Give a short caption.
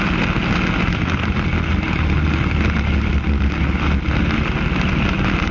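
Onboard sound of a racing kart's single-cylinder engine running hard at race pace.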